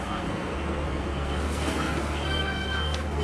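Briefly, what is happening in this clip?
Vehicle reversing alarm beeping repeatedly in short, evenly pitched high beeps, over the low hum of an idling engine and street noise.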